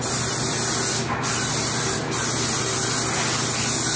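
Aerosol cooking-oil spray hissing onto a metal muffin pan to grease it, in three bursts of about a second each with short breaks between.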